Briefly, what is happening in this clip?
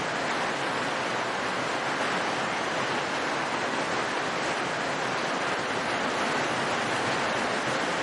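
Steady, heavy rain: a dense, even hiss without single drops standing out, holding the same level throughout.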